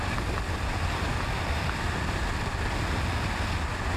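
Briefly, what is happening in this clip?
Freefall wind rushing over a skydiver's helmet-camera microphone: loud and steady, heaviest in the low end.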